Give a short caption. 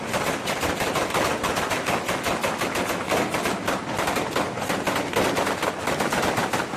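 Batteria alla bolognese: a long chain of firecrackers strung along a rope at ground level, going off in a rapid, unbroken rattle of bangs. It starts suddenly as the chain is lit.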